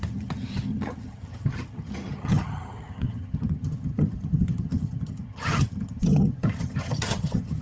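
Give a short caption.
Trading-card boxes, packs and sleeved cards being handled on a table: scattered knocks, thunks and rustles of packaging.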